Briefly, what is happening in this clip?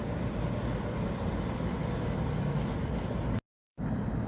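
Steady low rumble of distant vehicle engines carrying across open water.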